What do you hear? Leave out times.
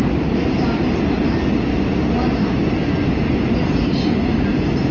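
Steady running noise inside a Woojin-built Korail Line 3 subway car (trainset 395) moving at a constant speed: a continuous low rumble of wheels on rail and running gear, with no rise or fall in pitch.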